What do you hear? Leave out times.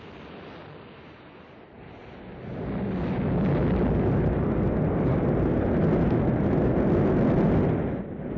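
Rocket launch.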